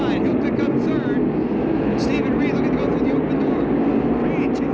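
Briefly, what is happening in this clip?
A pack of modified race cars running together on an oval track, their engines droning steadily at racing speed.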